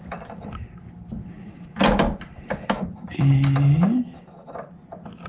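A few sharp metal clicks and clunks from a steel bench vise being snugged up by its sliding T-handle, about two and three seconds in. A short hummed 'mm' from a man comes a little after the middle.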